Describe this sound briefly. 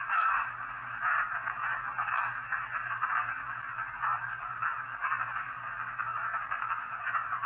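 Spirit box radio static played back through the small speaker of a handheld Panasonic voice recorder.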